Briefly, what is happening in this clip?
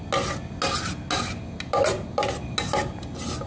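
A utensil scraping and clinking against cookware as thick, cooked orange-milk cornstarch pudding is scooped into a mold. There are about ten short, irregular scrapes and knocks.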